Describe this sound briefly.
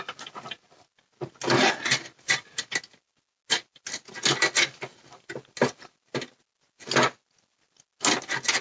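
Small screwdriver clicking and scraping as it tightens the screw of a wire terminal connector inside an opened plastic power strip, with light knocks of the housing. Irregular light clicks and taps.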